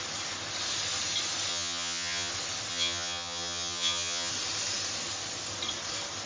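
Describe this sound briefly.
Marinated lamb pieces sizzling in a deep wok while being stir-fried, with a metal spatula scraping and tapping against the wok a handful of times.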